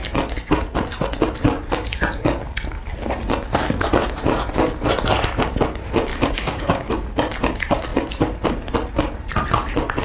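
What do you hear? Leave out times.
A person chewing mouthfuls of crushed ice close to the microphone: dense, rapid crunching and crackling, with a spoon digging into the icy mass in the bowl.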